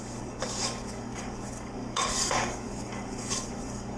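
A wooden spoon stirring marshmallows in a pot, knocking against the pot several times, over a steady low hum.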